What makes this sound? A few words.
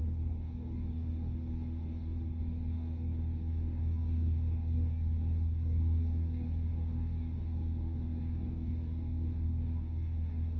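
airplane engine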